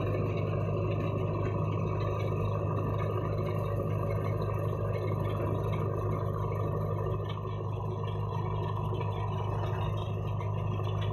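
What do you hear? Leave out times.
Recovery truck's engine running steadily under load, driving the crane winch that hauls a crashed truck up the slope on cables.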